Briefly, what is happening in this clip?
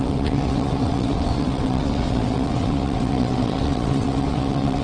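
A steady machine hum with an even background noise that does not change, with a few faint ticks over it.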